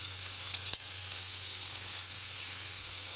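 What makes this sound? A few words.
frying fish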